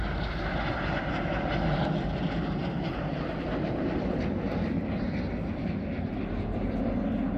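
Jet noise from two Red Arrows BAE Hawk T1 jets flying past and climbing away, loud and steady with little change in level.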